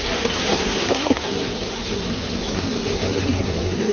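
Vinegar boiling and hissing off a fire-heated limestone boulder, a steady steam hiss with a few faint crackles. This is the acid reacting with the hot rock and cracking it apart, with a low steady hum underneath.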